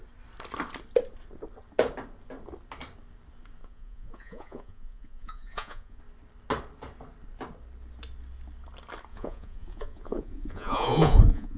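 A person gulping down a pull of liquor, with small wet clicks and swallowing noises, then a loud harsh breath near the end as it goes down badly.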